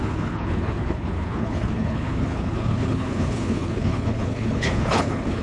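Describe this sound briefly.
Kobelco crawler excavator's diesel engine running steadily with a deep hum, with a few sharp clicks.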